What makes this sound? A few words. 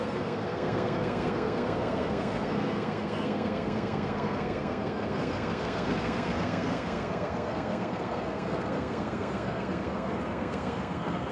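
freight train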